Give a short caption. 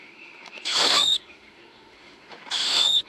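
European mole squeaking.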